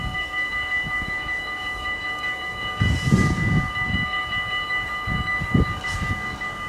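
Level-crossing warning bells of a Dutch automatic half-barrier crossing ringing steadily while the barriers are down, with irregular low rumbles underneath.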